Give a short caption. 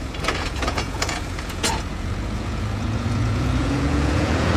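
Fendt Favorit 818 tractor's MAN six-cylinder turbocharged diesel running under load, pulling a four-furrow plough.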